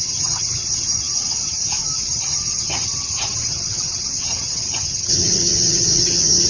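Outdoor evening ambience of insects droning steadily at a high pitch, with a few faint short chirps. About five seconds in, it suddenly grows louder and a steady low hum joins in.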